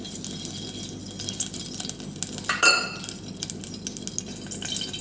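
Metal kitchenware clinking over a faint high hiss, with one louder ringing clink about three seconds in.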